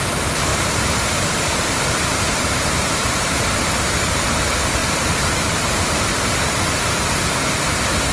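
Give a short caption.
Steady rush of a wide curtain waterfall, many thin streams of water falling over a rock face into a pool.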